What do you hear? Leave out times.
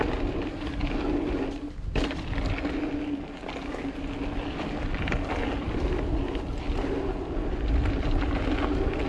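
Mountain bike riding fast over a dirt and loose-rock trail, picked up by a bike-mounted camera: wind rush and rumbling tyres with a steady hum, and sharp knocks and rattles as the bike hits bumps and stones, loudest a few times along the way.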